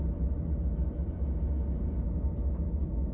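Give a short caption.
Diesel railcar running along the line, heard from the driver's cab: a steady low rumble of engine and wheels with a faint hum above it and a few light ticks in the latter half.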